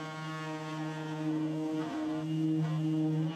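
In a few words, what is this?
orbital sander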